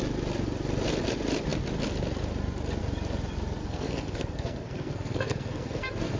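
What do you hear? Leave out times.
Motorcycle engine running steadily while under way.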